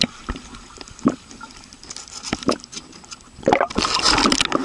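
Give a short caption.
Swimming-pool water splashing and sloshing against a camera in an underwater case.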